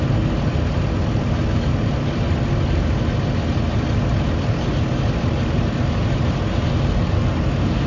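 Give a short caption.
Fendt 718 Vario tractor running steadily as it drives across a harvested maize field, heard close from the front of the machine.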